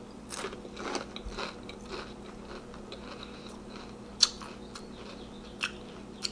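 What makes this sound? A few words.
chewing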